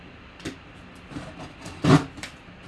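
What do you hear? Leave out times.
A few short scratchy slices and knocks as a folding knife cuts the sealing stickers on a cardboard box and the box is turned in the hands.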